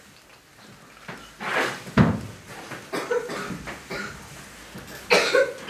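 Several short coughs in a small hall, with a single thump about two seconds in.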